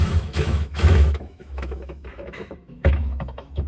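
DeWalt Atomic cordless drill/driver running against a plastic panel, driving a screw, loudest in the first second. Then a quieter stretch, then clicks and knocks of the tool and plastic being handled from about three seconds in.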